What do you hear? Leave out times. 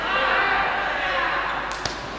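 Boxing gloves landing punches.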